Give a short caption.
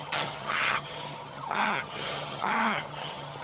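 A man breathing hard and grunting through the last reps of a leg extension burnout set: two sharp breaths.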